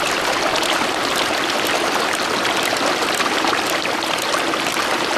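Small mountain stream running steadily over stones, with faint, irregular ticks mixed in.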